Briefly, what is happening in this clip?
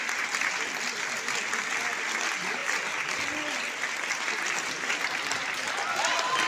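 Theatre audience applauding steadily through an opera curtain call.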